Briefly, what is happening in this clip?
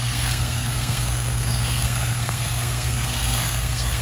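A steady low hum over a low rumble.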